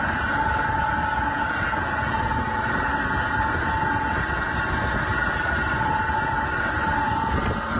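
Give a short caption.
Motorboat engine running steadily under way, mixed with wind rushing over the microphone, with a faint whine that comes and goes.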